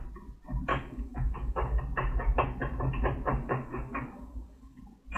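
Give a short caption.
Plastic clicks and taps from a laptop case being worked apart by hand. A few single clicks come first.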